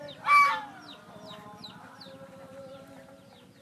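Backyard poultry calling: one loud, harsh call about half a second in, over short, high, falling peeps repeating about twice a second.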